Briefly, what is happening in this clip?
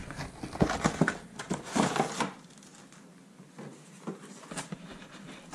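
Cardboard and clear plastic packaging of a Pokémon card collection box being handled and opened: rustling, scraping and crinkling.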